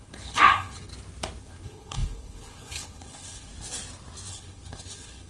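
Yu-Gi-Oh! trading cards being handled and slid over one another: soft swishes and light clicks, the loudest swish about half a second in.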